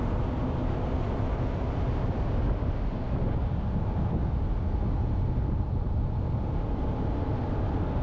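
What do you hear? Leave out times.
Car driving on city streets: steady engine and road noise.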